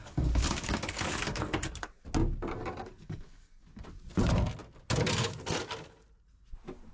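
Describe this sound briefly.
Irregular knocks, thuds and scraping from hands and tools working on panels in a small, cramped bathroom, coming in bursts with short pauses.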